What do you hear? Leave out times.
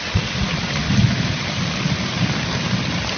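Heavy rain pelting an MSR Hubba Hubba tent, heard from inside the tent as a steady hiss.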